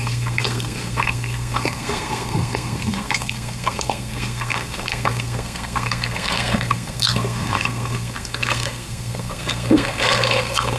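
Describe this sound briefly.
A person chewing food close to the microphone, with wet mouth clicks and smacks scattered throughout and a few sharper clicks standing out. A faint steady low hum lies underneath.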